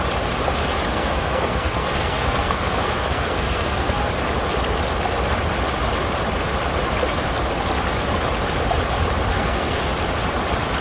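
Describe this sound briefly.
Shallow river water spilling over a low rock ledge and churning white, a steady rushing and splashing with no let-up.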